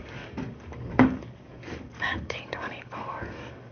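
Footsteps on old wooden stairs and floorboards: a heavy thud about a second in, with lighter knocks around it. Faint whispered voices are heard in the second half.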